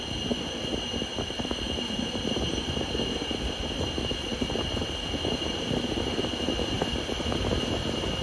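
Running noise of a Eurocity passenger coach heard from on board: wheels rumbling steadily on the rails with a dense clatter, and a thin steady whine above.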